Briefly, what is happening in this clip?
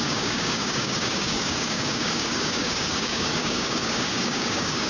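Steady rush of fast, turbulent water pouring through a dirt channel.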